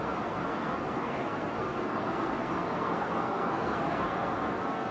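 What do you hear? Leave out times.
Steady rumble of downtown city traffic heard from high above the street, with no distinct event standing out.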